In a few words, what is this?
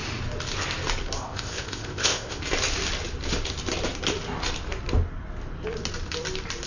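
card pack wrapper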